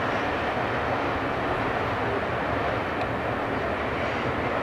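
Loaded rock hopper cars at the rear of a freight train rolling away on the rails: a steady rumble of steel wheels on track, easing slightly after about three seconds.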